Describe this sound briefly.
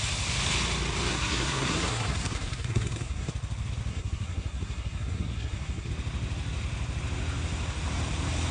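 ATV engine running steadily on throttle.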